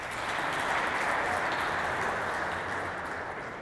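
Audience applauding in a large hall, a steady wash of clapping that eases slightly toward the end.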